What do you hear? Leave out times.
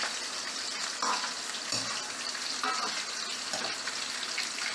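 Water running from a kitchen tap into a stainless steel sink as things are rinsed by hand, with a few sharp clinks of dishware.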